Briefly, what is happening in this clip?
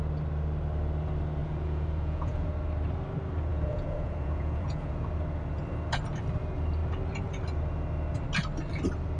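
Kubota RX-503S mini excavator's diesel engine running steadily under working load, with a higher tone that rises and falls as the arm and bucket are moved.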